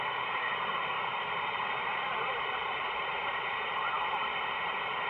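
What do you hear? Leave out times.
CB radio receiver hissing with steady static between transmissions, with faint, garbled voices now and then under the noise.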